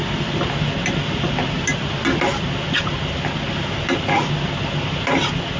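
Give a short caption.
Slotted spatula stirring a thick yogurt-onion masala in a nonstick frying pan on low heat, with irregular clicks and taps of the spatula against the pan. A steady low hum runs underneath.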